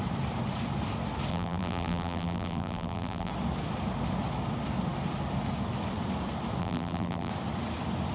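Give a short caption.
KMB bus running on the road, heard from inside the passenger cabin.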